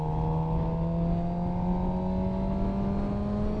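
Sportbike engine running under a steady light pull, its pitch rising slowly and evenly as the bike gathers speed.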